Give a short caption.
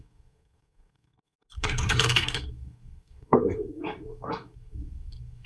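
Typing on a computer keyboard in short bursts of rapid keystrokes.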